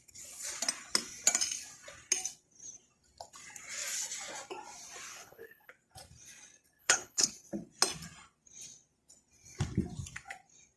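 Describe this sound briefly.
Metal spoon clinking and scraping against a ceramic bowl in irregular taps as someone eats from it.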